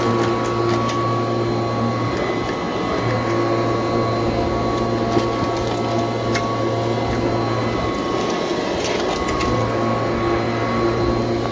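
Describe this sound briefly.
Kirby Heritage II upright vacuum running steadily as it is pushed over a rug, with scattered sharp clicks and crunch as debris is sucked through its direct-air fan.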